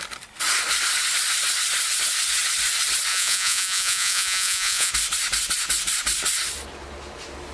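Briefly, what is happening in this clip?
Sandpaper wrapped around a length of angle iron rubbed back and forth across the flat metal face of a hydraulic pump section, sanding it flat and clean.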